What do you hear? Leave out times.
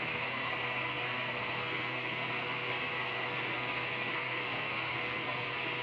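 Steady drone of water-treatment plant machinery running: a low hum with a few steady higher tones over an even rushing noise, unchanging.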